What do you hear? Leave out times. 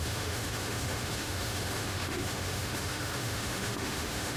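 Steady rain falling on broad leaves, with scattered drops ticking sharply close by.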